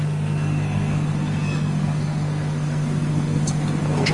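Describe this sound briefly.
Wild turkey calling.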